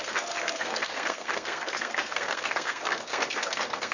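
Theatre audience applauding, many hands clapping steadily together.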